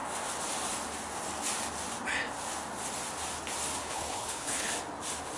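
Thin plastic bag crinkling and rustling as it is handled around a paint roller cover wet with roof coating, in a string of short irregular crackles.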